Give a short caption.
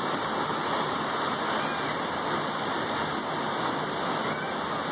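Steady heavy rain falling on a wet balcony table and railing: a dense, even hiss.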